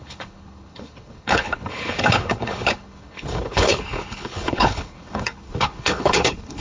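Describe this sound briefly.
Metal pots and pans knocking and clattering as they are handled and set into a cardboard box, with plastic bin and cardboard handling noise. After a short quiet start, a steady run of clanks and knocks follows.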